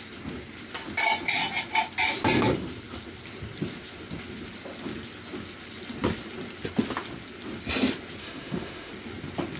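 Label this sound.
cookware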